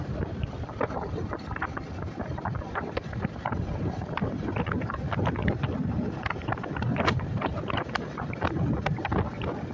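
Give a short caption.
Wind buffeting the microphone of a moving Yamaha scooter, with the scooter's engine and tyre noise underneath.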